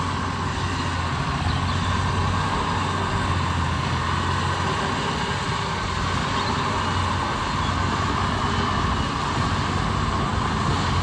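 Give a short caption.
Tractor diesel engine running steadily under load, pulling a mounted reversible plough through wet, heavy ground.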